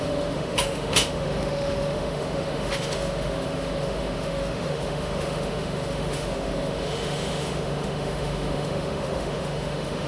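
A steady low electrical hum with two light clicks about half a second in.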